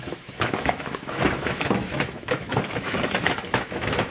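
Brown paper shopping bag rustling and crinkling as a hand rummages inside it, a dense run of sharp crackles.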